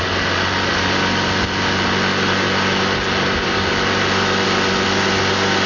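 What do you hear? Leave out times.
Outboard motorboat engine running steadily with a constant hum.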